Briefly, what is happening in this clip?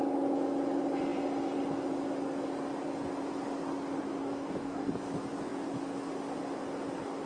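Diesel multiple-unit passenger train running past.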